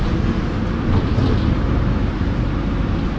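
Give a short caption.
Solaris Urbino 18 articulated city bus heard from inside, over a wheel arch, while driving: the engine and drive axle run steadily, with several held whining tones that slowly shift in pitch over a low rumble.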